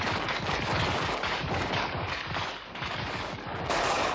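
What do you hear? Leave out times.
Sustained battle gunfire, many shots in quick succession.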